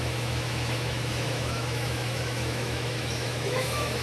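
Beets confiting in oil in a foil pan inside a hot oven: the oil bubbling with a faint crackle over a steady low hum from the running oven.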